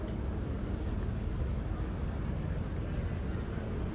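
Steady low rumbling noise of wind buffeting the microphone, with no distinct events.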